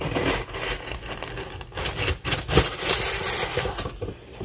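Cardboard box being opened by hand: the lid scraping and rustling as it is lifted, with crinkling of the wrapping inside and a few sharper crackles in the middle.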